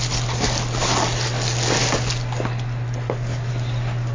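Rustling and handling of a padded paper mailer as a small cardboard box is slid out of it, with a single sharp tap a little over three seconds in, over a steady low hum.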